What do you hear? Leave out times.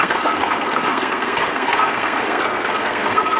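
Areca nut cracking machine running, driven by a small single-cylinder engine, with a dense, steady clatter of nuts being cracked and falling through.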